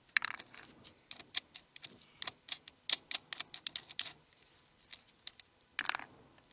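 Light metallic clicks and ticks, several a second, as wing nuts are spun off a car battery's threaded terminal studs, then a single louder clink about five and a half seconds in.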